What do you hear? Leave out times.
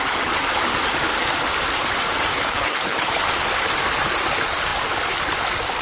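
Rushing water of a spa spilling over its edge into a pool.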